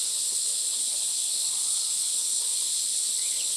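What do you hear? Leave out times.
Steady high-pitched insect chorus.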